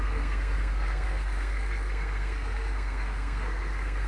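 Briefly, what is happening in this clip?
AM General HMMWV M998's 6.2-litre diesel V8 idling steadily, still cold from a fresh start.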